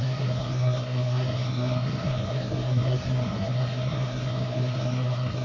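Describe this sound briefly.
Steady, loud machinery drone: a low hum with a constant mid-pitched whine over it and a fainter higher tone.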